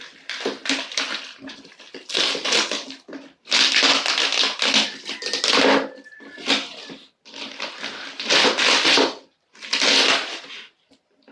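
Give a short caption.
Packing tape being ripped and peeled off a taped-up plastic box, with the newspaper wrapping crinkling and tearing. It comes in irregular bursts with short pauses between them.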